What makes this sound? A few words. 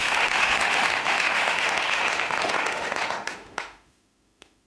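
applause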